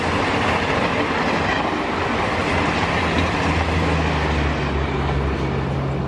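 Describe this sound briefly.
Indian Railways express train passing at speed. The rumble of the coaches cuts off abruptly.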